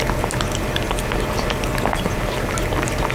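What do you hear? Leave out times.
A calico cat licking a paste treat from a squeeze tube held in a hand: faint, irregular wet clicks and smacks of the tongue and mouth.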